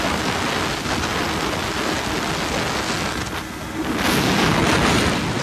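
Wind rushing over the microphone of a motorcycle ridden at speed: a steady loud rush that swells louder for about a second and a half near the end.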